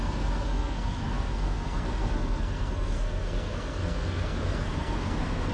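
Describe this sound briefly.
Semi-truck diesel engine running steadily with a low rumble inside the cab.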